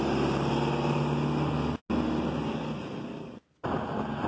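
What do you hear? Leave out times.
A vintage bus's engine running as it comes up the street.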